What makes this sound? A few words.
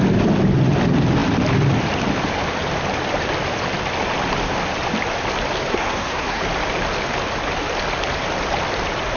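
thunderstorm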